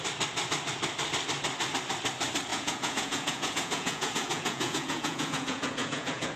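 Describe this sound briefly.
Soviet Su-class steam locomotive working hard at speed with a passenger train.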